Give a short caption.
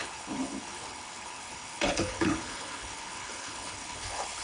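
Pots and pans being handled: five or so sharp clinks and knocks from a saucepan's glass lid and a frying pan.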